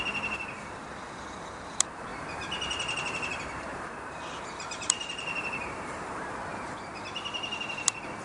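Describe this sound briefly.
White-throated kingfisher calling from a perch.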